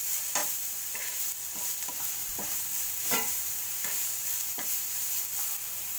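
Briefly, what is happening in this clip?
Chopped green chillies and garlic sizzling in oil in a nonstick frying pan, stirred with a wooden spatula.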